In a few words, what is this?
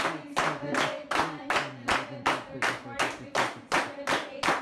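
clapping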